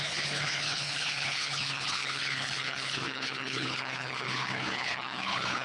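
Supermarine Seafire's V12 piston engine at full power on its take-off run and climb-out: a loud, steady propeller-aircraft drone with a strong hiss of propeller and exhaust noise.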